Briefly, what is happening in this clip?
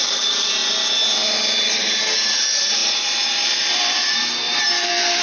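Ridgid table saw ripping the rough edge off a pallet board, the blade cutting the wood steadily for most of the time.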